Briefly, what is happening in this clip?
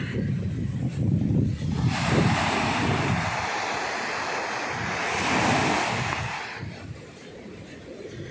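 Ocean surf breaking and washing up a sandy beach.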